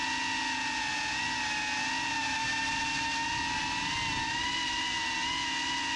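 FPV quadcopter's brushless motors and propellers whining steadily, the pitch wavering slightly as the throttle changes, over a low rumble.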